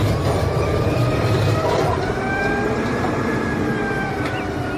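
Automated side-loader garbage truck running with a hydraulic whine as its arm lifts a trash cart, the whine rising a little in pitch and falling again, with a clunk about two seconds in.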